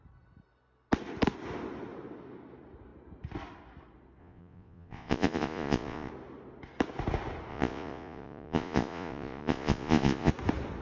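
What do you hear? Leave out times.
Display fireworks: aerial shells launching and bursting.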